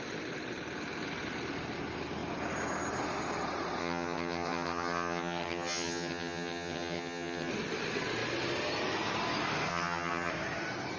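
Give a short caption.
Rear-engine diesel school buses rolling slowly past at close range.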